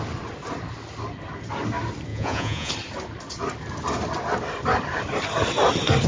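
A dog panting quietly, with a few faint scattered clicks.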